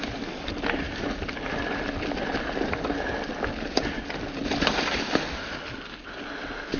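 Mountain bike riding along a dirt singletrack strewn with dry leaves: tyres rolling over the leaves and dirt, with scattered sharp clicks and rattles from the bike.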